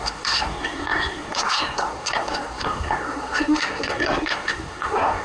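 Plastic spoon stirring white glue and water in a plastic bowl: faint, irregular scrapes and clicks of the spoon against the bowl.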